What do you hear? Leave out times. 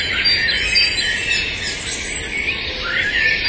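Small songbirds chirping and twittering in a busy, overlapping chorus, with a thin steady high tone and a low, even background hum beneath them.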